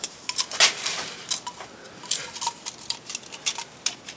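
Long, thin drill bits rattling and clicking in a small plastic case as it is handled and opened: a string of light, irregular clicks, with a sharper click near the end.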